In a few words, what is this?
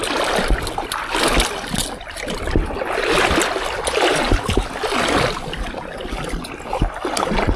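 water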